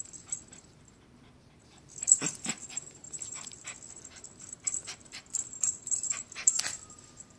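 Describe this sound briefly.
Small poodle playing tug-of-war with a knotted rope toy: short, breathy dog noises and low growls come in scattered bursts.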